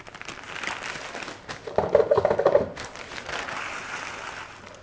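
Dry rolled oats being scooped and poured into a plastic measuring jug, a light rustle with small scattered clicks. About two seconds in there is a short, louder, muffled tone lasting under a second.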